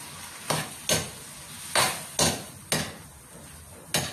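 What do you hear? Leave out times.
Metal spatula scraping and knocking against an aluminium wok as chopped meat is stirred and fried, in irregular sharp strokes.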